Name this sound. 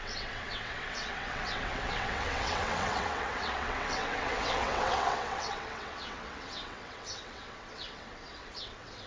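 birds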